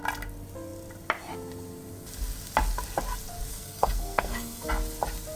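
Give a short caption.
Butter frying in a nonstick pan, stirred with a wooden spatula.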